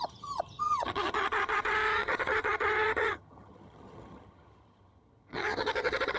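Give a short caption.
A sequence of animal calls.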